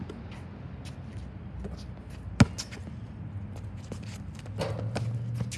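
A basketball bouncing on an outdoor hard court: a few scattered bounces, the loudest about two and a half seconds in. A low hum comes in briefly near the end.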